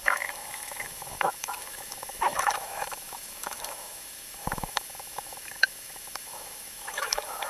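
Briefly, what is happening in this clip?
Muffled underwater noises heard through a camera housing.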